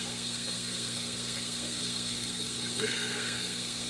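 Steady background hum made of several low tones under a constant hiss: room tone in a pause in speech.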